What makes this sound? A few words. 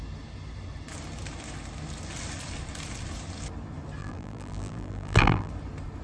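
knife cutting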